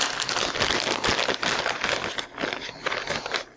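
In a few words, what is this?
plastic bag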